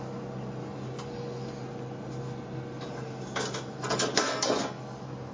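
Screwdriver turning the quarter-turn Dzus fasteners that hold a sheet-metal belt guard, giving a quick run of sharp metallic clicks and scrapes a little over three seconds in. A steady low hum sits underneath.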